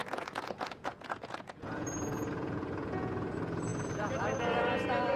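A crowd clapping for about two seconds, which cuts off suddenly. After that a small flatbed truck's engine runs steadily at idle while people talk.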